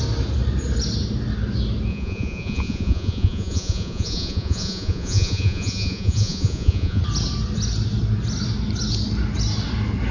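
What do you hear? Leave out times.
Birds chirping repeatedly over a steady low background rumble.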